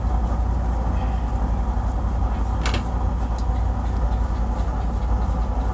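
Gas stove burner running steadily under a pot, a constant low rumble, with one sharp click about three seconds in.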